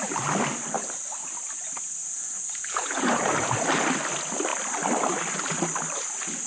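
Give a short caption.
Canoe paddle strokes in calm river water.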